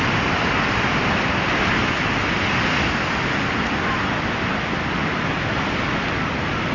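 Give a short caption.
Steady rushing noise of a rough sea and wind, with no distinct engine or other events, swelling a little now and then.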